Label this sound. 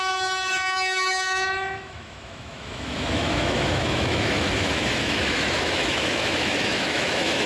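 train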